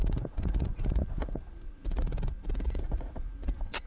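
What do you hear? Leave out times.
Hands working loose black wool with a felting needle over a bristle felting mat.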